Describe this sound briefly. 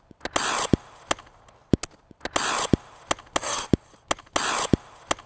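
Figure skate blades on ice: sharp taps and clicks mixed with short scraping strokes in an uneven rhythm.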